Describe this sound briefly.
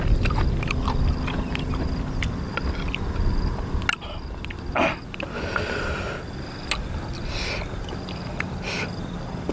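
Close-up eating sounds: a man chewing spoonfuls of peeled rambutan in a sour, spicy syrup, with short clicks throughout.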